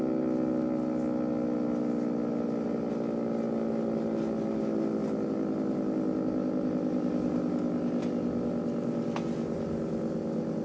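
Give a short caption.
Federal Signal 3T22A three-tone warning siren sounding its chord, the pitch falling slowly and steadily throughout as the rotor winds down.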